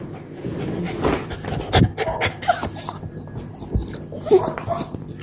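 A dog panting, with short whimpers, among rustles and knocks; a sharp knock a little over one and a half seconds in is the loudest sound.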